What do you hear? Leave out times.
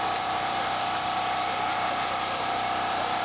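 A steady buzzing drone with a constant hum, unchanging in level throughout.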